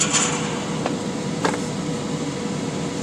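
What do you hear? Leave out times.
Steady mechanical hum and fan noise inside a truck's cab, with a few faint clicks and rustles.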